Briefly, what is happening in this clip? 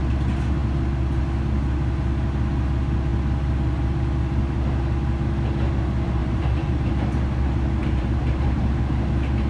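Steady low hum of a train standing at a station, heard from inside its carriage.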